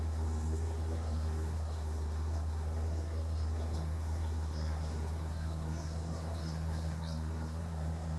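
A steady low hum runs throughout, with scattered, faint, short high chirps of small birds over it.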